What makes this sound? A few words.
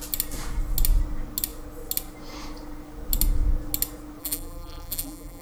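computer mouse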